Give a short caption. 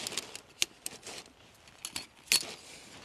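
Camping gear being handled in snow: fabric rustling as bedding is shaken out and spread.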